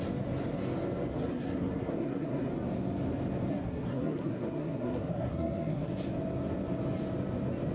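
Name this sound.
tram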